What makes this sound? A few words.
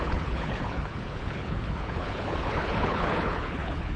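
ocean waves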